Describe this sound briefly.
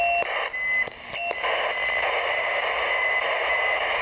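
Unidentified beeping signal on CB channel 39 (27.395 MHz) coming through a CB radio's speaker over band hiss.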